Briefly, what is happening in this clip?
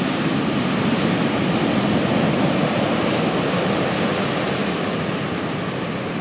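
Atlantic surf breaking and washing up a sandy beach, a steady rush of noise that swells and eases with the waves.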